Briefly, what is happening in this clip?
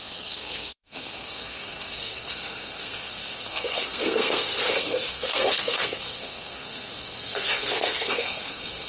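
Bamboo poles being handled among leafy undergrowth: rustling and scraping.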